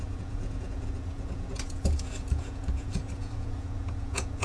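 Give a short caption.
Fingernail scraping and rubbing at the surface of a plastic IC package on a circuit board, working residue off the chip's printed part number. It makes faint scratches and small ticks.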